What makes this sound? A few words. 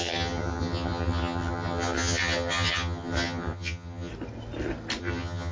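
eating noodles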